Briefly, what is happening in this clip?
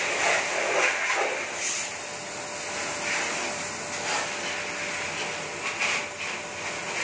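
Oscillating automatic bike wash machine spraying water: a steady hiss of water jets with a steady hum underneath that wavers slightly.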